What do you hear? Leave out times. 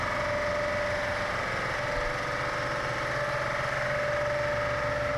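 Gravity-feed automotive paint spray gun spraying paint: a steady hiss of air and atomised paint with a steady whistle in it. The highest part of the hiss drops out briefly several times.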